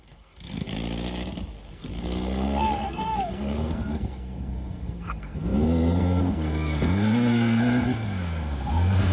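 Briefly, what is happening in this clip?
Off-road dune buggy's engine revving up and down repeatedly as it drives through a shallow river, with water splashing and spraying around its wheels.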